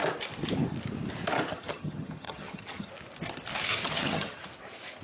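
Packed snow crunching and breaking in a few short bursts, the loudest about three and a half seconds in: a Newfoundland dog tearing and biting into a snowman.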